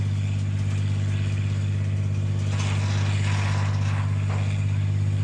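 Diesel engine of a Challenger 2-based armoured bridgelayer running at steady revs while the bridge is lowered onto the ground, giving a loud, even low drone; the engine is a V12.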